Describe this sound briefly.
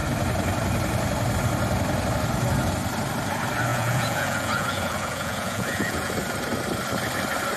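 Vintage open racing car standing still and running steadily, a low throb under a continuous hiss of escaping steam.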